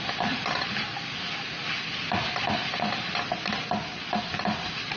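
A spatula stirring chopped shallots, shredded chicken and spices in a hot pan: irregular scraping knocks against the pan over a soft sizzle, with a brief lull about a second in.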